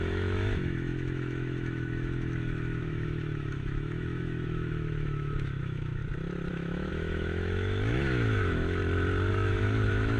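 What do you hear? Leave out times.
Dirt bike engine running under the rider, its pitch climbing as the throttle opens and dropping back again and again.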